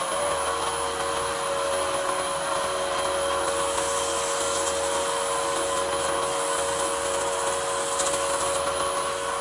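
Wood lathe motor running steadily at moderate speed, spinning a pen blank on its mandrel while a wet micro-mesh sanding pad rubs against the turning wood.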